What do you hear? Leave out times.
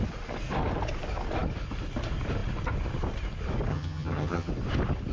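Mountain bike riding down a dirt trail: wind buffeting the microphone over a steady low rumble from the tyres, with frequent clicks and rattles from the bike.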